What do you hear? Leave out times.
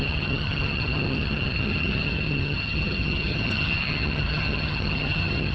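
C-17 Globemaster III jet transport flying overhead.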